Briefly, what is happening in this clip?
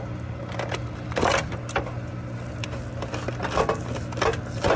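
A carving knife clinking and scraping against a foil pan as a smoked turkey breast is sliced.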